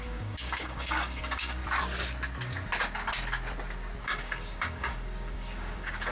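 Metal parts and hand tools clinking and tapping while a Suzuki Multicab transmission is being reassembled: about a dozen sharp clicks at irregular intervals.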